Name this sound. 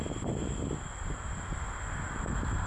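crickets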